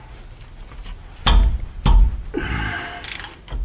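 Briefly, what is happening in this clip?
Ratchet and extension loosening a Subaru Impreza's rear differential fill plug.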